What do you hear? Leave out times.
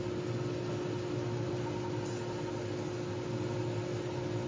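Wood lathe running at a steady speed, its motor giving an even, unchanging hum with a few steady tones, while a pen blank spins between centres with an abrasive pad held against it during finishing.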